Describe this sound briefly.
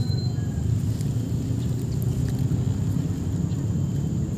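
Outdoor garden ambience.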